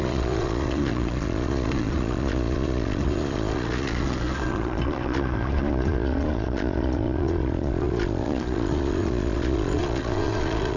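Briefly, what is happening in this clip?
Pit bike engine running as it is ridden over a dirt trail, its pitch rising and falling with the throttle, with wind noise over it.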